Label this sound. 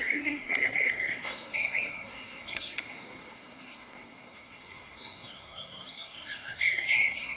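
bird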